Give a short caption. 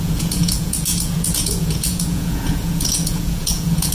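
Master Lock four-digit combination padlock's number wheels clicking faintly and irregularly as they are turned by thumb, over a low steady hum.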